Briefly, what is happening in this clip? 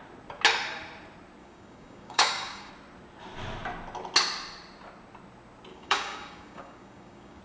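Small cylindrical workpieces dropped one by one into the transparent vertical magazine tube of a parts-feeding station, each landing on the stack with a sharp clack and a short ring.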